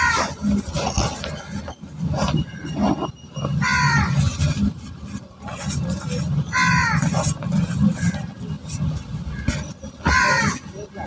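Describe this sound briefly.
Dry cement block crumbled and rubbed between the hands into loose powder.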